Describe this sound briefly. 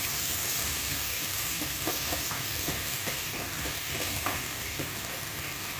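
Food frying in a pan over a gas flame, sizzling steadily, while a spatula stirs it with scattered short scrapes and taps against the pan.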